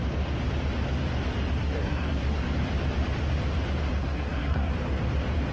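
Steady low rumble and rushing noise on the open deck of a moving passenger ferry under way: engine, churning wake and wind on the microphone together.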